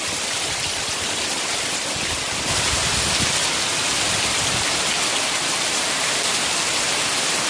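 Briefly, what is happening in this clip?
Heavy tropical downpour.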